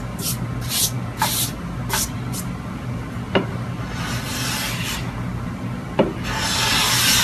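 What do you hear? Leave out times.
Metal hand plane taking light finishing passes over a wooden panel.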